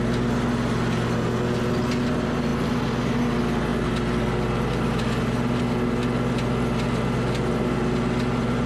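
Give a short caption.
An engine running steadily at an even speed, its pitch holding constant.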